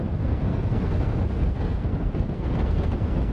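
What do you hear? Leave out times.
Strong wind buffeting the microphone: a loud, steady low rumble with a rushing hiss above it.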